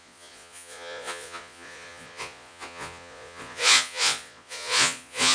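Cordless power driver run in four short bursts, backing Phillips screws out of a vacuum cleaner's housing. The last burst has a motor whine that rises and falls as the driver spins up and stops. Quieter handling noise comes before the bursts.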